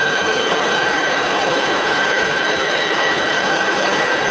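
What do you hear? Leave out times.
Helicopter in flight heard from inside the cabin.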